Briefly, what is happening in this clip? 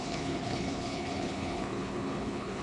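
Handheld percussion massage gun running steadily against the shoulder muscles, a constant motor hum at one pitch.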